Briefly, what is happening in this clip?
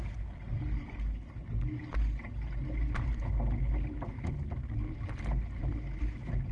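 Water splashing and sloshing along the hull of a one-person outrigger canoe paddled through choppy water, with wind buffeting the canoe-mounted camera's microphone as a heavy, uneven rumble.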